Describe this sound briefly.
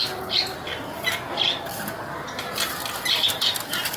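Lovebird giving short, sharp chirps every so often.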